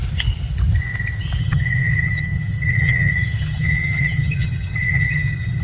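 Outdoor ambience: a steady low rumble of wind on the microphone, a thin high insect whine, and a thin mid-pitched tone that swells about once a second, with a few faint clicks as a macaque eats a green mango.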